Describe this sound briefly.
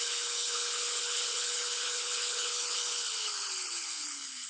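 Hand-held angle grinder running steadily with a whine while its abrasive disc cuts into a teak wooden lure blank, trimming it to length.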